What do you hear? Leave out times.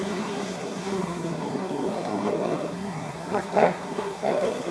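An off-road vehicle's engine runs steadily, wavering a little, as it drives along a sandy dirt trail.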